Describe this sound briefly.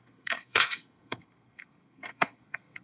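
Irregular small clicks, taps and scrapes of hand work on an Asus UX303U laptop's metal bottom cover with a small screwdriver during reassembly.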